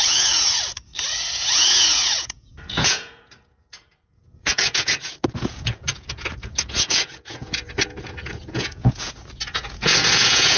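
DeWalt XR cordless impact wrench run in several bursts, its motor pitch rising and falling, as it works on the 15 mm skid plate bolts. Between the bursts come quick irregular clicks and rattles, and another long burst about nine and a half seconds in.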